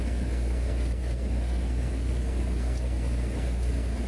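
A boat engine running steadily, a deep, unbroken low rumble.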